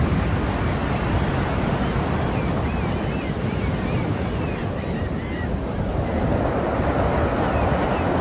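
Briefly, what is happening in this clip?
Sea surf.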